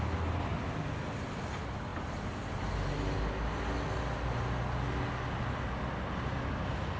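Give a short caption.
Airbus A300-600F freighter's two General Electric CF6-80C2 turbofan engines on landing approach.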